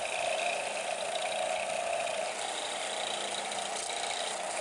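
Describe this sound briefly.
A small power tool running steadily, a motor note with a grinding hiss, cutting the brass-tube handle pins flush with the knife's handle.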